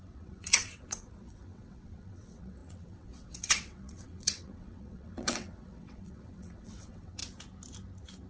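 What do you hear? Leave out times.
Several separate sharp plastic clicks and taps as lip gloss tubes, caps and wands are handled and set down, over a steady low hum.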